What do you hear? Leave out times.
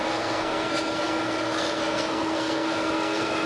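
Cameco two-row whole-stalk sugar cane harvester running as it cuts cane: a loud, steady machine noise full of hiss.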